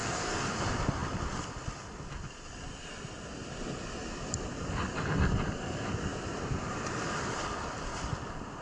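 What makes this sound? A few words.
surf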